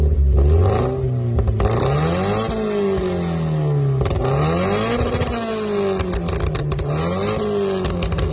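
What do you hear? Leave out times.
Toyota 86's flat-four boxer engine with an aftermarket downpipe exhaust, parked and free-revving.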